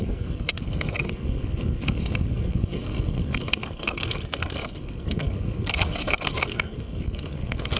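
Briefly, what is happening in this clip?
Mountain bike riding fast down a rocky dirt trail: a continuous rumble of tyres over dirt and stones with wind buffeting the microphone, and the bike clattering over bumps.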